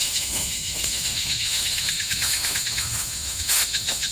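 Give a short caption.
Woodland ambience: a steady high-pitched insect drone runs throughout.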